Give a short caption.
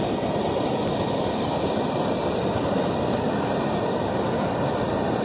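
Handheld gas torch burning with a steady hiss of flame, held close.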